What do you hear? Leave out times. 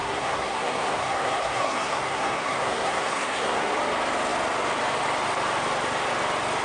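Loud, steady din of a road tunnel, the noise of traffic and ventilation inside the concrete tube.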